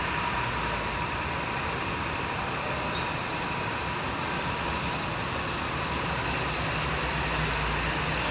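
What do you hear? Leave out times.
Diesel engine of a Mercedes-Benz intercity coach running as it pulls out of its departure bay, with a steady high whine over the engine.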